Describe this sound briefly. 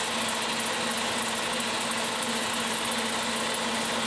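Air compressor running steadily with an even, unbroken hum and whine.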